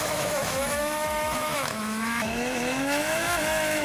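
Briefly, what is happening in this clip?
Toyota Supra's straight-six held at high revs during a burnout, its pitch wavering up and down, with the rear tyres squealing as they spin on the track.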